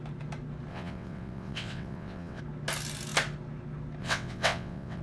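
Scattered sharp clicks and knocks over a steady low hum, with a short rush of noise a little past the middle that ends in a knock, then two more clicks close together.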